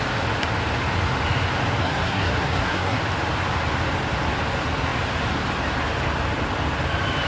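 Steady outdoor background noise, a low rumble with a hiss over it and no distinct event, with one faint click about half a second in.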